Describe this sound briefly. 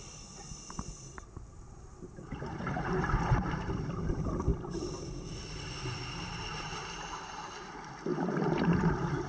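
A scuba diver breathing underwater through a regulator.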